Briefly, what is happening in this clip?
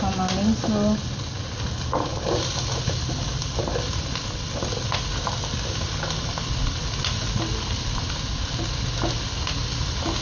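Chopped vegetables sizzling in hot oil in a stainless-steel wok while a silicone spatula stirs and scrapes them. Sharp clicks come several times as the spatula knocks against the pan and plate.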